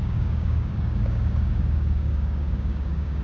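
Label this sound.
ambient noise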